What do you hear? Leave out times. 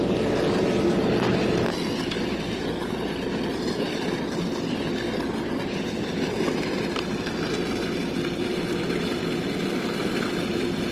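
Sportfishing boat's engine running with a steady, unbroken drone.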